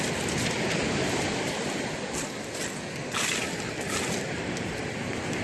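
Steady rush of wind on the microphone mixed with surf from the sea, with a couple of short crackles about halfway through.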